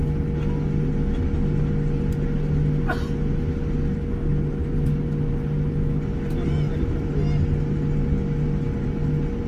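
Cabin noise inside a Boeing 787-9 rolling slowly on the ground after landing: a steady low rumble with a constant hum. A short rising squeak cuts through about three seconds in.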